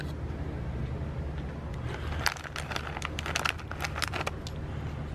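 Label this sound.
plastic packaging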